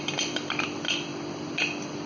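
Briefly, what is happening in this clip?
Light, irregular clicks and taps of a diecast metal toy bulldozer being handled and turned over in the hands, its metal parts knocking together about a dozen times.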